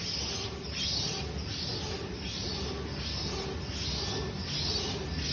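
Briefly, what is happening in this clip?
PP woven bag-making machine running at production speed.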